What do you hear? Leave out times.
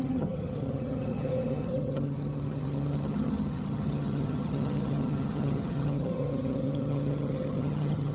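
Volvo EC220E excavator's diesel engine running under working load, with a steady hydraulic whine whose pitch steps up and down as the machine works.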